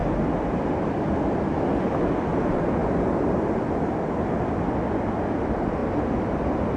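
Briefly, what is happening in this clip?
Fast mountain river rushing over rocks: a steady whitewater rush.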